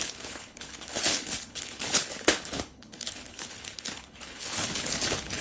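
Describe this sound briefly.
Clear plastic packaging bag crinkling and rustling in irregular bursts as the storage stool inside is handled and pulled out.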